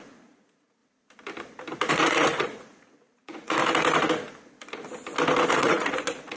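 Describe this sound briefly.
Hand-cranked plastic circular knitting machine clattering in short bursts of rapid clicks as its needles are advanced a stitch or two at a time, with pauses between bursts.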